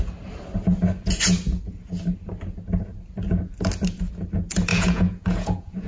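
Plastic screw cap being twisted off a bottle of sparkling mineral water: small clicks and crackles, with short bursts of hiss from the escaping carbonation about one and a half seconds in and again near five seconds.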